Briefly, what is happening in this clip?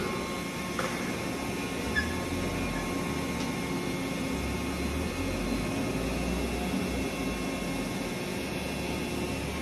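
Steady machine hum of a factory floor.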